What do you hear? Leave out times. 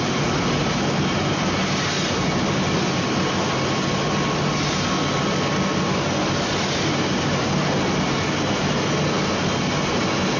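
Vertical ring-die wood pellet mill and its screw feeder running: a loud, steady machine drone with a strong low hum.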